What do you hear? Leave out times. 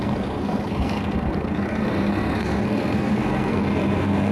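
Mercedes-Benz Citaro facelift city bus idling while stationary at the stand, its rear-mounted diesel engine giving a steady low hum.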